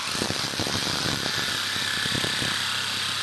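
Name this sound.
electric saw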